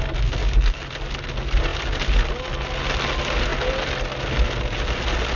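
Heavy rain pelting a moving car, heard from inside the cabin, over the low rumble of the car driving on a wet road. A few faint, short squeaks recur now and then.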